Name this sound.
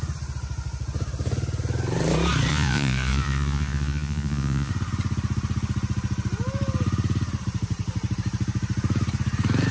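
motorcycle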